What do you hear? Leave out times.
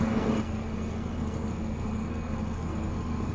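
Tractor engine running steadily, heard from inside the cab while driving across the field.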